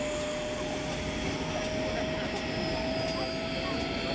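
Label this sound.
jet engine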